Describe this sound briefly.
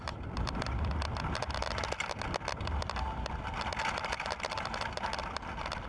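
Mountain bike descending a loose dirt-and-gravel trail: a constant clatter and rattle of the bike and camera mount over stones, with tyre crunch and wind noise on the microphone.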